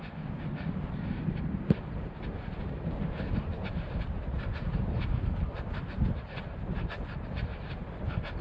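Uneven low rumble of wind buffeting the camera's microphone, with faint rustles and clicks of handling, and one sharp click about one and a half seconds in.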